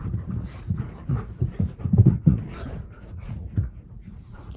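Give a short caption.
A giant husky and a golden retriever puppy play-wrestling.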